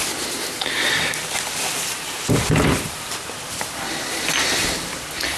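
Handling noise from a metal-bodied Biax electric hand scraper: light clicks and knocks as it is turned in the hands and laid down on a paper-covered bench, with one louder thump a little under 3 s in.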